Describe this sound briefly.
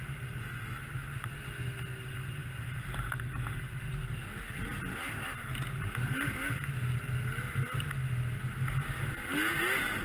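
2002 Yamaha SX Viper 700 snowmobile's two-stroke triple engine running under way, its pitch rising and falling with the throttle.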